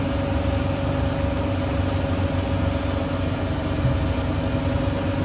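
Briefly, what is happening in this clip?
2013 Jeep Grand Cherokee engine idling steadily, heard from behind the vehicle at the tailpipe.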